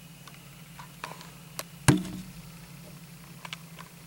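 A single sharp knock about two seconds in, with a short low ring after it, among faint scattered ticks over a steady low hum.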